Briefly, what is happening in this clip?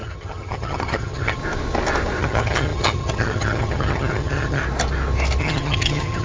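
Scattered small clicks and scrapes of hand-tool work: a Torx T20 bit being fitted and two small screws backed out of a motorcycle fairing's metal amp tray.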